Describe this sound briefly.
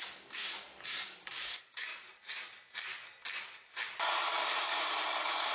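Wooden ash knife handle being shaped.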